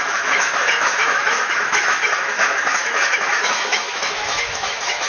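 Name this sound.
plate banging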